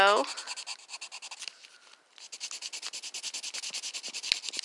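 Coloured pencil scratching on paper in quick, even back-and-forth strokes as an area of a drawing is coloured in. The strokes ease off briefly about one and a half seconds in, then pick up again.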